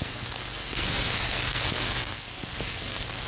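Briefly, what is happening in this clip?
Steady hiss and low hum with scattered faint clicks, the noise of an old recording rather than any street sound.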